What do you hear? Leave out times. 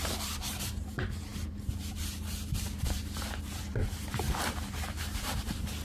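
An ink pad dabbed and rubbed onto journal paper: soft scuffing broken by many irregular taps as the pad strikes the page.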